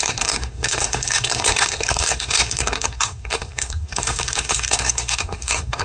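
Craft materials being handled on a tabletop: a rapid, irregular run of light clicks, taps and rustles.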